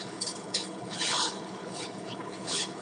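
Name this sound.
dough kneading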